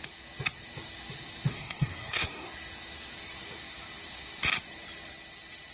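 Stick-welding arc on thin stainless sheet, struck by scratching an electrode with part of its flux coating stripped off: it catches only in short crackling bursts, about five of them, the loudest near the end, with a faint steady high whine underneath.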